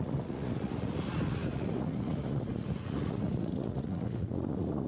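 Steady loud wind rumble on the microphone of a rider moving along a road, mixed with road and traffic noise.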